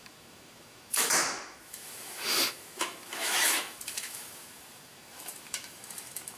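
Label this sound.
compound bow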